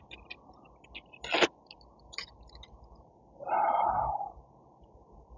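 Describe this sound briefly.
Small clicks and rustles of mesh gauze patches and a bonsai pot being handled.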